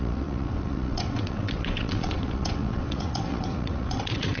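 Irregular clicks of a computer mouse and keyboard, coming faster near the end, over a faint steady room hum.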